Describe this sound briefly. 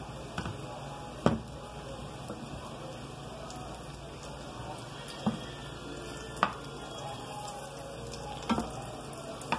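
Plantain slices sizzling in hot oil in a frying pan while a spatula turns them.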